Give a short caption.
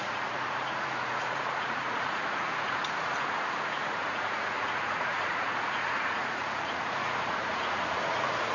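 Metro Local city bus idling at the stop, a steady running noise.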